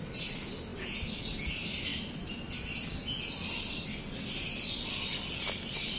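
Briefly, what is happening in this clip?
Kittens eating from a plastic tub.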